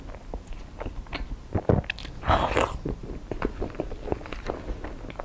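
Close-miked wet chewing and lip smacks from a mouthful of soft, cream-filled chocolate crepe roll, with many small sticky mouth clicks. A short rustle comes about two and a half seconds in.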